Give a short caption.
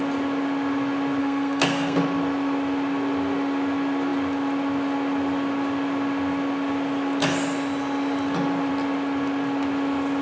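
Steady machine hum with one strong pitch in a metal shop, with scattered knocks and clanks of metal being handled, about a dozen of them.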